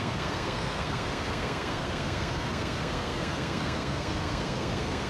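A waterfall pouring: a loud, steady rush of falling water.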